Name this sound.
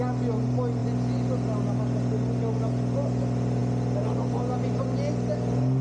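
truck engine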